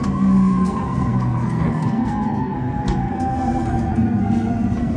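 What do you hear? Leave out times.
Electric commuter train slowing along a platform.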